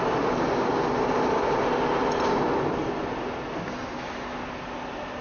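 Heavy-gauge U-channel roll forming machine running: a steady mechanical hum with a faint whine, getting quieter about halfway through.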